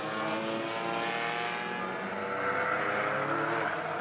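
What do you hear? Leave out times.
Rally cars racing through a tight circuit, Renault Twingo hatchbacks among them: engines revving hard and falling back through gear changes and lifts, over and over, several cars heard at once.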